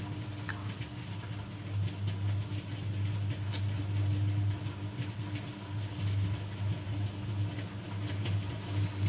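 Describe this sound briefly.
High-voltage electric arc burning continuously on substation equipment, a loud low buzz that wavers in strength, with a few faint crackles.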